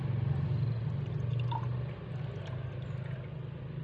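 Water dripping and splashing lightly as a wet hand handles small goldfish fry in a shallow tub of water, over a steady low hum that eases a little about two seconds in.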